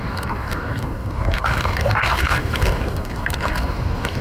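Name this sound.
fish splash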